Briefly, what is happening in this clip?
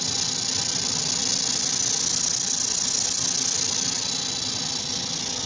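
Fiber laser marking machine deep-engraving aluminum: a steady high hiss over the hum of the machine.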